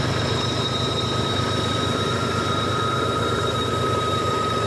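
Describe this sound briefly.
Freight train wheels squealing against the rails on a curve: several steady high-pitched squeal tones come and go over the low rumble of the BNSF diesel locomotives.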